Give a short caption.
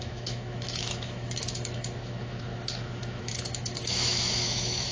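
Small plastic Minion toy figure clicking as it is turned and twisted in the hands.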